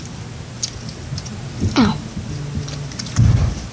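Handling noise: scattered light clicks and rustles, with a short sound falling in pitch about two seconds in and a low thump near the end.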